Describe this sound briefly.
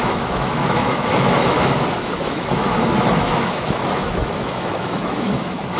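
Wind buffeting the microphone over the rush of water along a sailing catamaran's hulls, steady throughout.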